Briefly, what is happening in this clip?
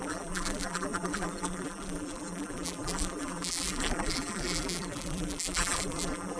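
Sailor 1911S fountain pen with a zoom nib scratching across notebook paper in short, irregular writing strokes.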